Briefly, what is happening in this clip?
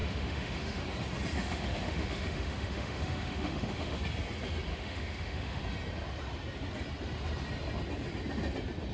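Florida East Coast Railway freight cars rolling past close by: a steady, loud rumble of steel wheels on the rails.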